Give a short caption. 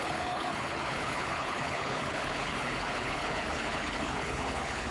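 Crawler bulldozer's diesel engine running under load as it pushes dirt with its blade, a dense steady rumble.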